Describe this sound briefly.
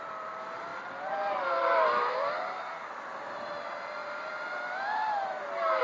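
Eachine Wizard X220 racing quadcopter flying on a 4S battery: its four brushless motors and three-blade 5-inch props whine, the pitch swooping up and down with repeated bursts of throttle.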